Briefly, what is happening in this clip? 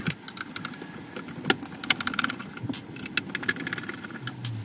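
Metal clicks, clinks and rattles from taking apart a 1982 Panasonic NV-366 VHS recorder: screws undone with a screwdriver and the sheet-metal top cover and shields lifted off and set down. The knocks come irregularly, with quieter gaps between them.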